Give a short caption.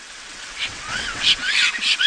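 Steady rain pattering on the forest and nest.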